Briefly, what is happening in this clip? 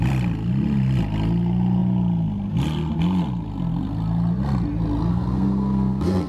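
Car engines revving at a car meet: the pitch rises and falls again and again with each blip of the throttle, with a few sharp cracks in between.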